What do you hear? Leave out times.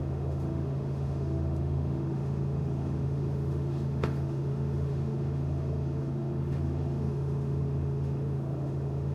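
Steady low hum of room noise, with a few faint clicks scattered through it.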